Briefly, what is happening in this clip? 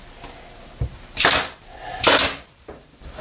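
Sharp knocks of wooden pieces handled on a wooden workbench.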